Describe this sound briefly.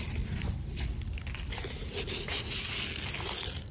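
Footsteps crunching through dry fallen leaves and pine straw, an uneven run of crackling steps with bursts of leaf rustle.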